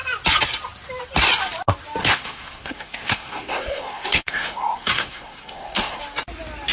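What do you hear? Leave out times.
Hand shovel and hoe digging sand and soil and tipping it into a plastic bucket.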